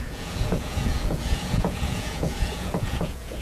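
Scattered small metallic clicks and taps of a screwdriver and parts being handled while the gib adjustment screws are worked on a bench mill's Y-axis slide, over a steady low hum.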